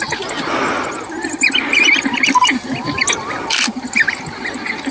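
A pack of African wild dogs twittering and squealing in short, high chirps that come in quick runs, with one sharp click partway through.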